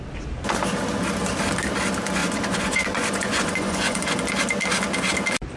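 Thin aluminium bottle being turned against a fixed cardboard-saw replacement blade on a wooden jig, the blade scraping and scoring the metal to cut it to height. A steady scraping with many small clicks, starting about a second in and cutting off suddenly near the end.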